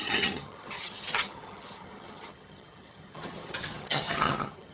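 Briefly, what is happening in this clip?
Stainless steel pots, lids and utensils clattering and clinking against each other as they are handled and put away, in many separate knocks.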